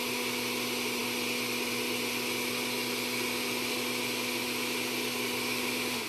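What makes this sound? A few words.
blender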